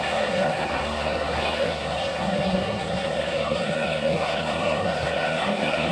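Mitsubishi 4x4 truck's engine running steadily under load with a steady whine, as its wheel-driven winch slowly winds in the cable to haul the truck out of a deep mud rut.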